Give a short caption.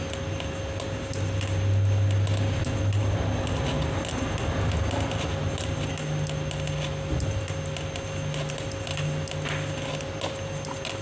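Knitting needles clicking and tapping together in small irregular clicks as purl stitches are worked across a row, with a faint steady hum underneath.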